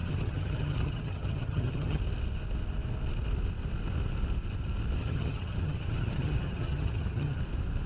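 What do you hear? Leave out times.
Wind buffeting the microphone on a Kawasaki Ninja 500R at road speed, a steady rushing roar, with the bike's parallel-twin engine running underneath.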